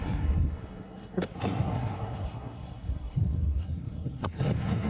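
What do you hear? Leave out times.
4-inch display shells from a 16-shot firework cake launching and bursting.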